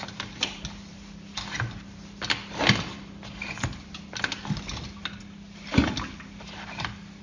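Irregular light clicks and taps, a few in each second at most, two of them louder about three and six seconds in, over a steady low hum.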